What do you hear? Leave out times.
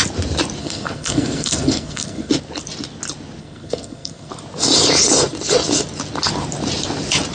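Close-miked eating: a person chewing with lips smacking, crunching bites and many sharp, wet mouth clicks.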